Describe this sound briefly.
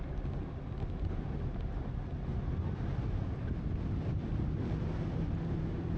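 Wind buffeting the microphone of a moving e-bike, a steady, loud low rumble throughout.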